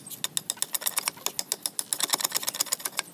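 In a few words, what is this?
knife on bamboo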